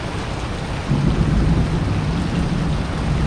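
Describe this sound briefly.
Steady rain falling on wet paving and roofs during a thunderstorm, with thunder rumbling several times.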